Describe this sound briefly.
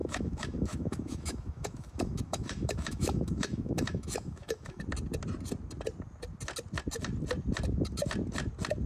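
Rapid, irregular crackling.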